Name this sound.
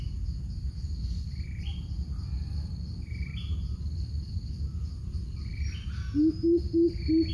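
coucal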